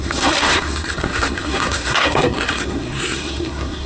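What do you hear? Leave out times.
Pieces of metal and hand tools clinking and scraping against one another.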